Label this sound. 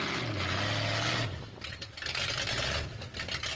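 truck engine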